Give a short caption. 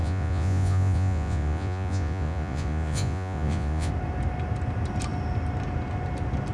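Light, irregular metal clicks of a socket on an extension and the rocker-stand bolts being turned in by hand, over a steady low hum.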